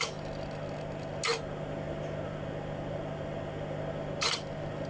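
Three short, sharp clicks: one right at the start, one about a second and a half later and one about three seconds after that, over a faint steady electrical hum.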